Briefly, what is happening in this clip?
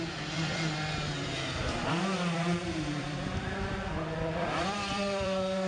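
Two-stroke underbone racing motorcycles running hard past and through a corner, engine pitch rising and falling several times as the bikes rev up, back off and pass.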